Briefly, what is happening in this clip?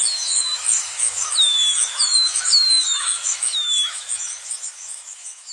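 Outdoor nature ambience: a steady, fast-pulsing high chirring of insects, with repeated short downward-sliding bird calls.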